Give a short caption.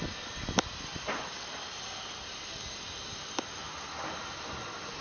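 Steady hiss of outdoor background noise.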